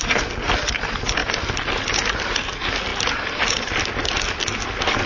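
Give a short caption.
Mountain bike tyres crunching and crackling over loose gravel and rocks on a climb, with the bike rattling and wind buffeting the microphone in a low rumble.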